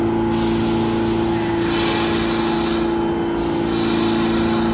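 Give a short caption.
New York City subway train at the station, giving a steady hum with several held pitches.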